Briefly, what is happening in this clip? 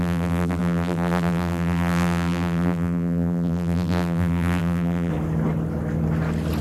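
A steady low mechanical hum, unchanging throughout, under wind on the microphone and the wash of sea water.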